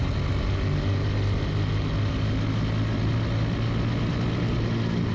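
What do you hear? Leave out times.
Briggs & Stratton Animal single-cylinder four-stroke kart engine running flat out, heard from the driver's seat. The engine note stays nearly constant in pitch and level throughout, with other karts' engines mixed in.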